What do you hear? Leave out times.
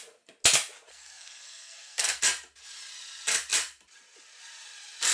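A Porter-Cable brad nailer firing nails into a plywood block.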